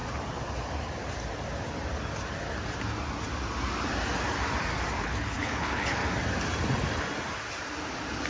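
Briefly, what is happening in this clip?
Street traffic: car engine and tyre noise over a steady low rumble.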